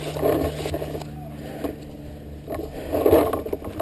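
Rustling and scraping handling noise from a camera mounted on a paintball gun's barrel as the player moves, louder in the first second and again near the end, over a faint steady low hum.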